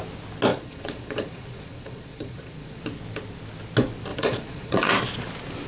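Small sharp metal clicks and taps as a spring bar and a stainless Jubilee bracelet end link are worked into a watch case's lugs, a handful of separate clicks with a quick cluster of clicks, the loudest, about four and a half seconds in.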